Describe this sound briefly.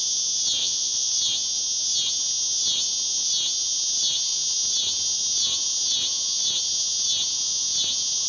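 Cicada singing at close range.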